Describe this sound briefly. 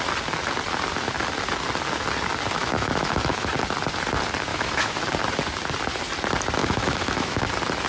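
Rain falling steadily on hard surfaces.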